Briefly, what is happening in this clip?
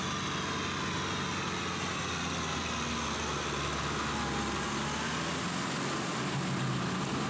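Small Kubota tractor's diesel engine running steadily under load as it drags a cage-wheeled harrow through a flooded rice paddy.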